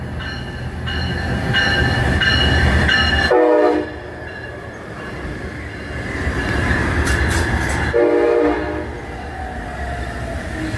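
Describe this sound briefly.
Amtrak Pacific Surfliner passenger train arriving at a station and rolling past close by, with a continuous low rumble of wheels on rail.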